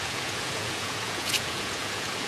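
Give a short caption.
Shallow stream rushing over rocks.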